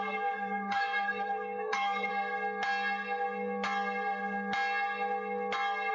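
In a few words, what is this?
church bell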